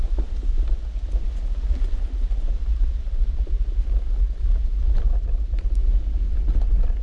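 Wind buffeting the camera microphone as a deep, steady rumble, with faint irregular footsteps on a dirt forest trail.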